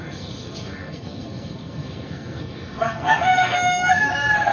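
A rooster crowing once: a single drawn-out call of nearly two seconds that starts about halfway through and is the loudest sound. Under it runs a faint, steady low rumble.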